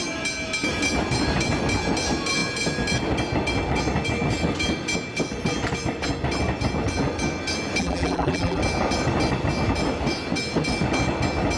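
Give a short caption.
Electric suburban train rolling through a level crossing, its wheels clattering over the rail joints and the tramway crossing. A steady high ringing, typical of the crossing's warning bell, runs underneath.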